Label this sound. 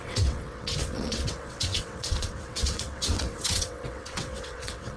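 household clatter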